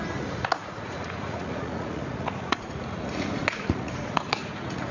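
Baseballs smacking into leather gloves during a game of catch: about half a dozen sharp pops scattered through, over faint voices.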